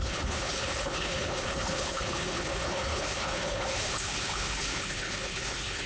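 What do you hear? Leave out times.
Water running steadily, with a few light knocks.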